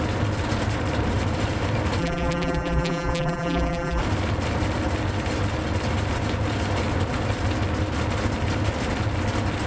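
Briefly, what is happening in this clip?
A train running at steady speed, heard from inside its driver's cab: an even running noise with a strong low hum and a few steady tones that hold their pitch throughout.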